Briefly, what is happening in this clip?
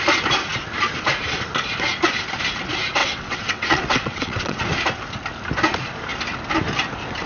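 Bicycle rattling and clicking as it rolls along a concrete sidewalk, irregular knocks from the bumps and slab joints over a steady rush of tyre and wind noise.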